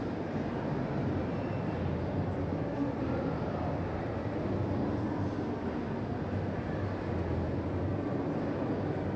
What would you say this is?
Sound effects > Human sounds and actions
Westfield Plaza Bonita Ambience 1
Recorded with Samsung S23 FE at the Westfield Plaza Bonita in April 19th 2025.